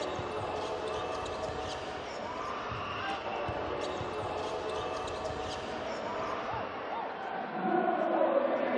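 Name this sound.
basketball bounce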